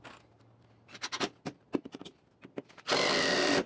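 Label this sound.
drill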